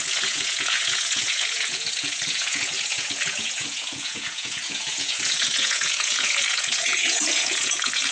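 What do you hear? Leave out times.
Chicken meatballs (rista) deep-frying in hot oil, a steady sizzle. A few sharp clicks stand out.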